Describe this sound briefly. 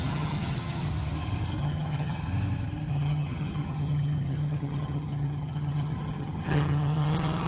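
Performance car engines leaving one after another.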